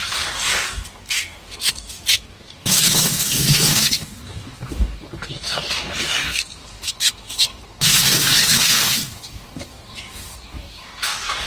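Water poured into the tub of a top-loading washing machine, splashing onto the plastic pulsator, in several spells with pauses between, the strongest about two and a half and seven and a half seconds in.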